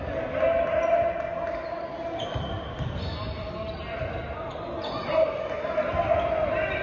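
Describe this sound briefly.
Ball bouncing on a hardwood basketball court during live play, among shouting and chatter from players, benches and spectators, echoing in a large gymnasium.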